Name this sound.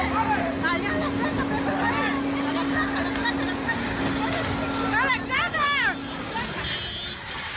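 people shouting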